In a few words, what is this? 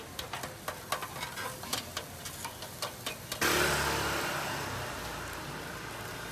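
charcoal grill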